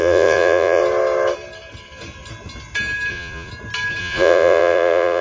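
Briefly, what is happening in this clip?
Edison No.1 4-4-0 steam locomotive's whistle, sounding a chord of several notes, blown repeatedly.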